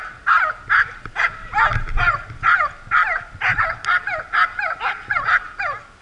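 Huskies barking and yelping excitedly in a quick run of short, high repeated calls, about two or three a second, a few overlapping, tailing off near the end.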